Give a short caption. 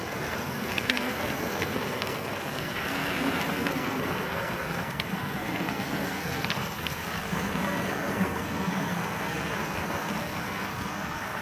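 Model camel-class steam locomotive and tender running along the layout track: the steady whir of its small electric motor and the rattle of its wheels on the rails, with a few small clicks.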